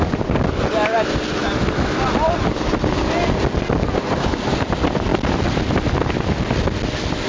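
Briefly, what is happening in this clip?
A boat's engine running fast with wind and water rushing past.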